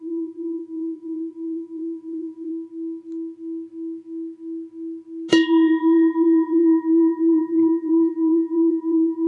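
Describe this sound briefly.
Singing bowl ringing with a steady wavering pulse and slowly fading.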